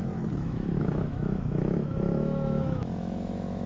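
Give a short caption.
Honda Grom minibikes' small single-cylinder engines running at low speed, the note rising and falling with the throttle as a rider holds a wheelie.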